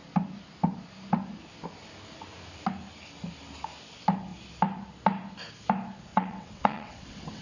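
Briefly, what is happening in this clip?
Stone pestle pounding boiled jengkol beans flat on a wooden board.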